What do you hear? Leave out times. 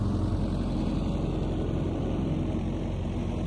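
Skid steer's diesel engine running steadily close by, its sound shifting slowly as the machine moves around.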